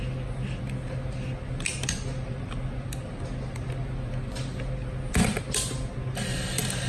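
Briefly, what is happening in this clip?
Hasselblad XPAN II film camera being loaded: light clicks of the film and camera being handled.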